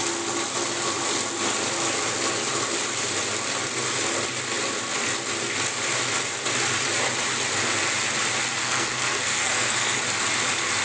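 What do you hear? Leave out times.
Tap water gushing in a strong spraying stream into a black plastic bath tub already partly full, splashing steadily into the standing water.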